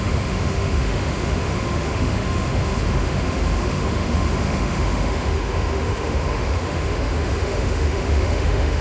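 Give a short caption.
Electric commuter train arriving at a platform: a motor whine glides down in pitch as it slows, while the running noise swells to a peak and falls away.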